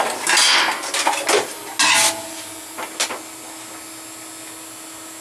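A clamp work light with a metal reflector being moved and repositioned: a scraping rustle, then two sharp knocks about a second apart, followed by a faint steady hum.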